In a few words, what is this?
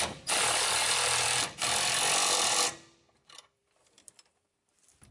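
impact wrench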